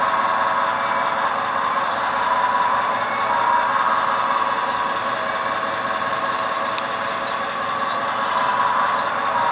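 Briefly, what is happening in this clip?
Hydraulic pump of a 1/14-scale CAT 330F RC excavator whining steadily as the boom and bucket work. Its pitch sags and bends briefly a few times as the hydraulics take load.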